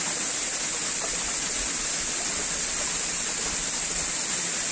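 Stream babbling over rocks: a steady, even rush of flowing water.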